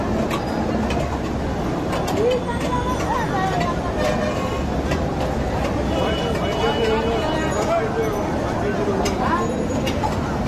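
Busy outdoor market background: a steady rumble of road traffic with distant voices talking. Faint clicks and scrapes come from fish scales being scraped against a fixed curved bonti blade.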